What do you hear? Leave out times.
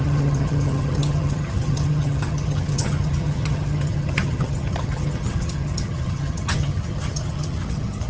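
Steady rain falling.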